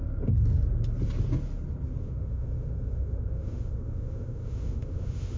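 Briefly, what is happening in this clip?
Inside a car's cabin while driving slowly on a snow-covered road: a steady low rumble of engine and tyres rolling on snow.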